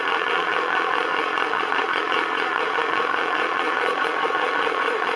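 Vevor 4500 PSI PCP airgun compressor running steadily with a fast, even pumping pulse as it fills a PCP air rifle's tank toward 3,000 PSI. The sound is sped up.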